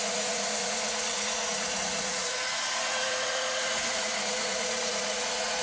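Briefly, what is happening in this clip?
Cheap handheld belt sander with an 80-grit belt grinding the aluminum bottom of a Sea-Doo ride plate.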